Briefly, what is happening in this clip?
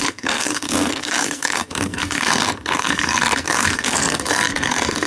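The backs of fingernails scratching and scraping over a surface in quick, dense strokes.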